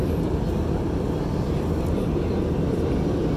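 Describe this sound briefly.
Steady cabin noise of an Airbus A320 in flight, heard from a window seat: an even rumble of the engines and rushing air, heaviest in the low range.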